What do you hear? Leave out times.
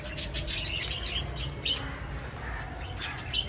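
Birds chirping, with many short chirps scattered throughout.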